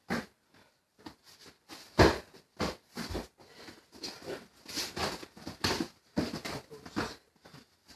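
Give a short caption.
Irregular slaps and thumps of taekwondo sparring: padded kicks and gloved punches landing on sparring gear, and padded feet stepping and shuffling on foam mats. Several sharper hits stand out.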